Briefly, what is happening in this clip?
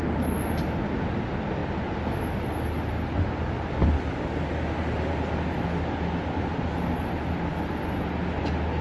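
City street traffic noise, a steady low rumble.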